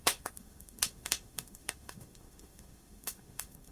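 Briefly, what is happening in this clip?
Wood log fire burning in a fireplace: a steady low rumble of flames under scattered crackles and pops.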